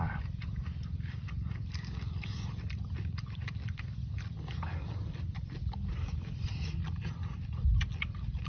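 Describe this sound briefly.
Close-miked eating sounds: wet chewing and mouth noises of people eating raw shrimp salad by hand, with many small clicks, over a steady low rumble.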